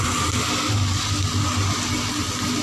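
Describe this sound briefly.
Chopped onions, tomatoes and green chillies frying in oil in a kadai, sizzling steadily as a slotted wooden spatula stirs and scrapes through them, with a few light knocks of the spatula against the pan.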